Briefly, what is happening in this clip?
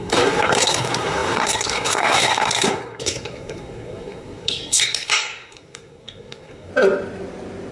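A glass clinks.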